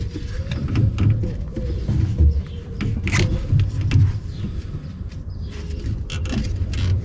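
Clinks and scrapes of a hand tool and gloved hands working on metal under a car, with a few sharp clicks, the clearest about three and a half seconds in and again around six and a half seconds in, over a low rumble.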